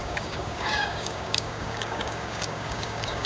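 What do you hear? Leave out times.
A Eurasian otter chewing a catfish, with sharp clicking, crunching bites.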